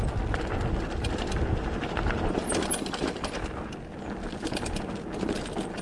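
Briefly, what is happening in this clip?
Mountain bike riding down a rough trail: tyres rolling and crunching over gravel, the bike rattling with many small clicks, and wind rumbling on the microphone.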